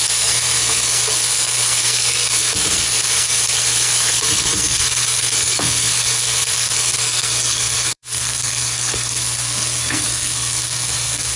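Chopped onion, garlic and tomato sizzling steadily in olive oil in a non-stick frying pan, with a plastic spatula scraping and stirring a few times. The sizzle cuts out for a split second about eight seconds in.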